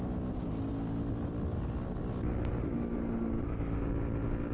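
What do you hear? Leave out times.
Supermoto motorcycle engine pulling away.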